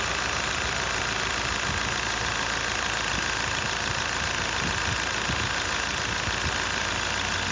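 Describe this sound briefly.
Mahindra Scorpio's mHawk diesel engine idling steadily under an open bonnet, in several short recordings joined by brief fades: its idle before and after an injector-cleaning diesel purge. The owner holds that after the purge the rattling 'kadkad' clatter is gone from the idle.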